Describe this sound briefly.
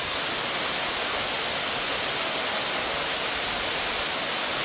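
Tall waterfall pouring down rock slabs into its plunge pool: a steady, even rush of falling water.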